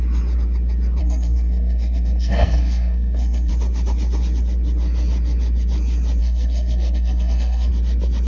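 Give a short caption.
Coloured pencil scratching over paper in short, rapid, repeated shading strokes, over a steady low hum.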